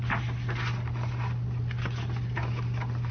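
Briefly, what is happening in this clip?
Pages of a paperback book handled and turned by hand: paper rustling and soft ticks.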